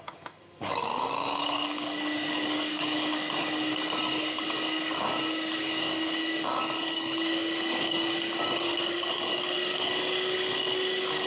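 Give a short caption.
Electric hand mixer running, its beaters whipping a still-thin mix of instant coffee, sugar and hot water in a glass bowl.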